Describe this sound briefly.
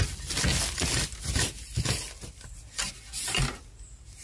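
Digging and scraping in damp soil and leaf litter around bamboo shoots.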